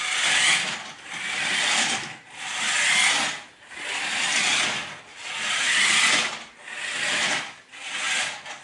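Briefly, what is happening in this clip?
Remote-control toy Chevy Camaro ZL1 driving on a hardwood floor.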